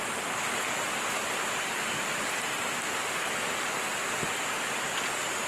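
Steady rush of flowing river water around a wooden dugout canoe being paddled, an even noise with a constant high hiss above it.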